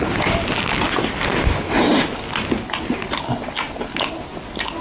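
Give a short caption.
A man chewing and eating a rice meal by hand, close to the microphone: wet mouth smacks and irregular sharp clicks as he chews.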